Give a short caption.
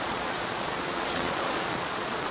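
Steady rushing of running water.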